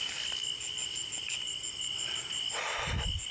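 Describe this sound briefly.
Night insects trilling steadily.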